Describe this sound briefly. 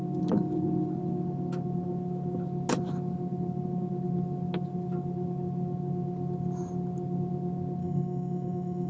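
A few sharp clicks and taps from small tools and parts being handled in fiddly hand work, with a brief rustle shortly before the two loudest clicks, over a steady low electrical hum.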